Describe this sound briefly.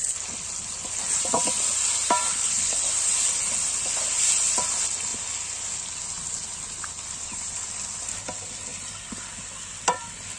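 Cut potatoes and vegetables frying in hot oil and masala in a metal kadai.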